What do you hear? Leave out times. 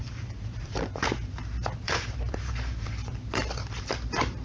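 About a dozen small, sharp clicks and crackles at irregular intervals, over a faint steady low hum.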